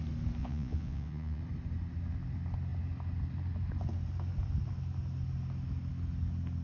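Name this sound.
truck engine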